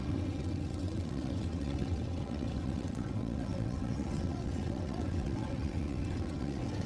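Motorcycles, mostly cruisers and baggers, riding past one after another at low speed. Their engines blend into one continuous, steady drone.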